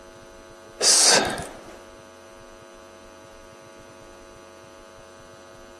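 A single short breath into the presenter's microphone about half a second in, over a faint steady electrical hum from the sound system.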